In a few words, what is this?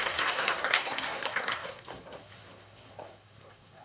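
applause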